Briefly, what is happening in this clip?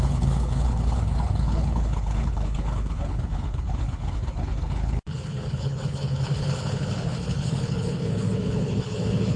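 Engines of two custom pickup trucks driving slowly past.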